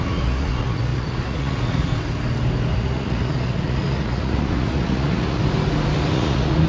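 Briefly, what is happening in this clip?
Steady low background rumble with a low hum through it, with no distinct events standing out.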